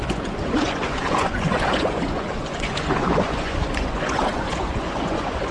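Paddle strokes from a sea kayak moving through calm sea water: irregular small splashes and drips, over a low rumble of wind on the microphone.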